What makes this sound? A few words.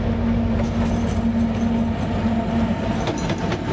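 diesel train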